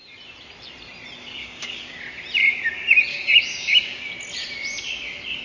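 Several birds singing and chirping in a forest, short high calls repeating and overlapping, loudest a little before the middle, over a faint steady hiss.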